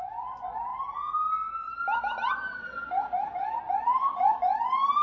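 Ambulance siren passing, a long wail slowly rising in pitch, broken by runs of short quick rising yelps at about four a second, then rising into a long wail again near the end.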